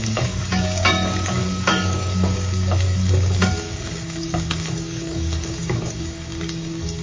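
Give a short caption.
Minced garlic and chopped onion sizzling in hot oil in a stainless steel pan, a steady frying hiss. A bamboo spatula stirs and scrapes the food, knocking against the pan with a few sharp clicks.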